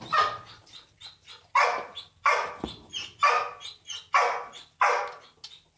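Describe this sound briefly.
A dog barking repeatedly.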